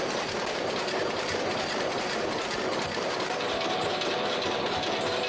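Steady mechanical clatter of hot-forging machinery, with red-hot metal parts rattling as they drop onto a steel mesh conveyor. The clatter changes character about three and a half seconds in.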